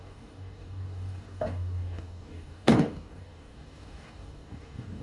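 A few sharp knocks over a low steady hum, the loudest a little over two and a half seconds in and another at the very end.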